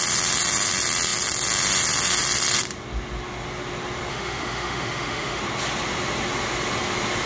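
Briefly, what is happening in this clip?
Robot-held MIG welding torch arcing on steel.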